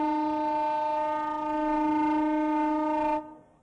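Train horn sounding one long, steady, loud note that cuts off sharply about three and a half seconds in.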